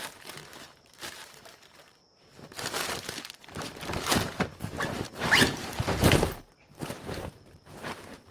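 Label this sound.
rustling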